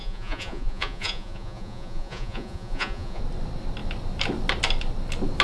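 Irregular sharp metallic clicks and ticks from a shop press and the steel piston and connecting rod seated in it, as a wrist pin is pressed through; the clicks come thicker in the second half, over a steady low hum.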